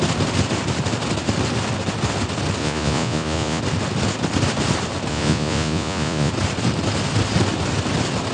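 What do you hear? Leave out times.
A Honda Forza scooter riding at a steady speed: a constant wind rush and rumble on the microphone, with the scooter's engine running underneath.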